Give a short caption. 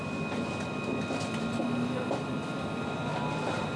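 Tram running on its rails, with steady high whining tones over the rumble and rattle of the running gear, growing gradually louder.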